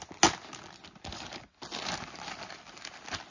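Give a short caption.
Clear plastic bag crinkling and rustling as hands pull it open and handle it, with sharp crackles throughout.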